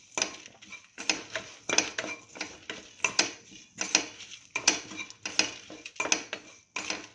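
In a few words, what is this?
stirring utensil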